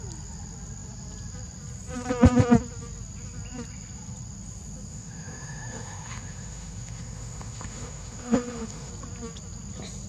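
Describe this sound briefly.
Steady high-pitched insect drone of two held tones.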